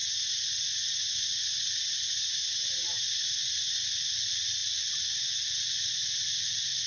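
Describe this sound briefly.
Steady, high-pitched insect chorus droning without a break, with a few faint short calls in between.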